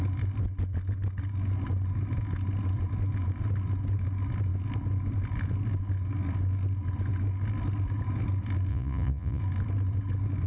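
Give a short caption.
Wind buffeting a seat-post-mounted action camera on a moving bicycle, mixed with rolling and road vibration from the bike, heard as a loud, steady low rumble with constant fluttering.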